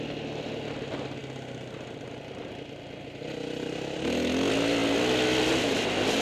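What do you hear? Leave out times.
Trail motorcycle engine running under way, its note climbing again and again as it accelerates up through the gears.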